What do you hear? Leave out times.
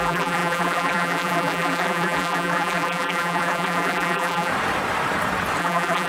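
Steady rain falling, an even hiss with no let-up.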